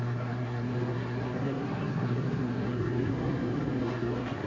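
Opened window-type air conditioner running with a steady low hum, and a single sharp click near the end.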